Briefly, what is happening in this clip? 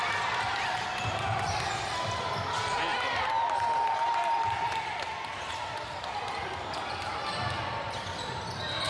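Basketball game in a large gym: a basketball bouncing on the hardwood court, with indistinct voices and shouts from players and spectators echoing through the hall.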